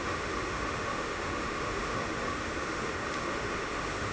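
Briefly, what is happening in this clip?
Steady low hiss with no speech.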